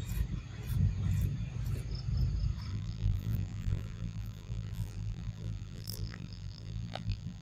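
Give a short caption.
Insects chirping in short, repeated high ticks over a low, steady rumble.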